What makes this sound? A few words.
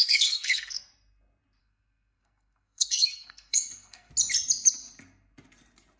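lovebird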